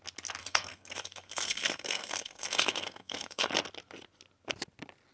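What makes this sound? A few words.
plastic bag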